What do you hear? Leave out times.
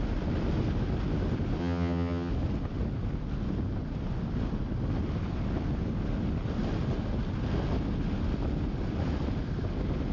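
Steady wind rushing over the microphone of a camera on a moving car, over the low rumble of the car's road and tyre noise.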